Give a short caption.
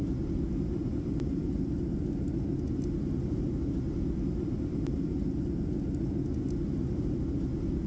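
Steady low rumble inside the cabin of a Boeing 737 airliner in descent: jet engine and airflow noise.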